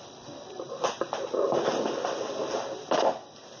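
Plastic bubble wrap being handled and pulled off, a rustling crinkle with a sharp click about a second in and a louder snap about three seconds in.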